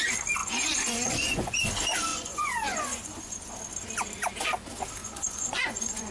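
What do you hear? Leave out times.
Mame shiba puppy whimpering and whining in short, high, wavering calls.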